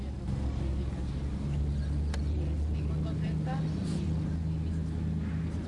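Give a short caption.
A woman talking in Spanish, partly buried under a loud, steady low drone.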